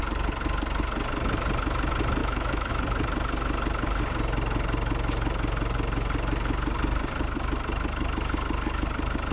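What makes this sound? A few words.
tractor engine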